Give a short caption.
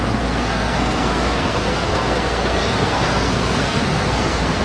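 Steady rushing noise of wind and rain, with wind buffeting the microphone in an uneven low rumble.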